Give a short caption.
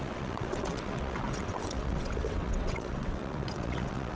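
Steady low rumble of wind buffeting the microphone, with scattered small clicks and rustles from hands handling the fishing line and lure.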